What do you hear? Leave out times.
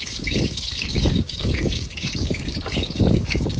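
Chebureks deep-frying in hot oil in a wide pan.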